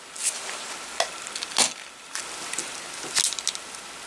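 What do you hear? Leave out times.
Small metal blowtorch parts and a wrench clinking and knocking during hand reassembly.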